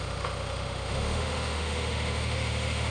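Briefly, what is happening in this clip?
New Holland 3630 tractor's three-cylinder diesel engine running steadily while powering the hydraulics that lift the infielder's bin.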